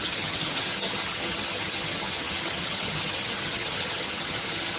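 Chopped onions, garlic and dried red chillies sizzling steadily in hot oil in an aluminium kadai, with a light click about a second in.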